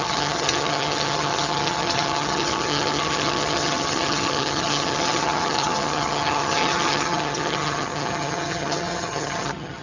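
Tabletop wet grinder running steadily, its motor humming under the wet swish of the stone roller churning soaked urad dal into batter. The sound cuts off near the end.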